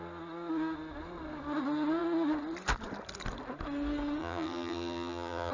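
Small RC speedboat's motor running at speed, heard from a camera on its deck, its pitch wavering and dipping as the boat crosses choppy water. About three seconds in there is a sharp slap of the hull on the water and a rush of splashing, and then the motor note steadies.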